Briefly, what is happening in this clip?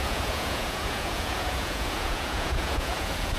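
Jeongbang Waterfall's falling water rushing, a steady dense wash of noise with a low rumble underneath.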